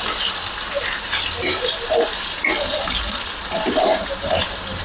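Sliced onions sizzling in hot oil in a metal kadai, with a metal spatula scraping and clicking against the pan as they are stirred now and then.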